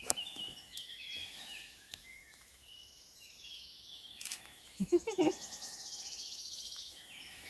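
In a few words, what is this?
birds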